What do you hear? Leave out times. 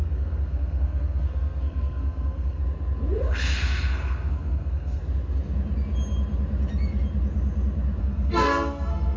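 Estrada de Ferro Vitória a Minas passenger train backing slowly along a platform, its cars rolling past with a steady low rumble.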